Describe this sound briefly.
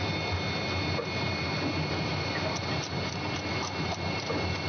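Assembly-line machinery running with a steady hiss and several high whining tones, while small plastic components click and clatter as they are slid and stacked on a metal bench.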